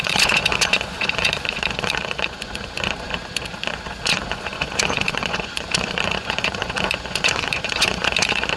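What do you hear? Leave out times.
Polaris four-wheeler engine running under way on a rough dirt trail, with frequent sharp clicks and rattles.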